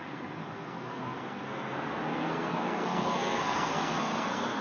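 Road traffic: a rushing vehicle noise that swells over the first three seconds and then holds.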